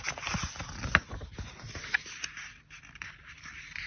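Rustling and scratching of paper pages being handled close to the microphone, with a few sharp clicks.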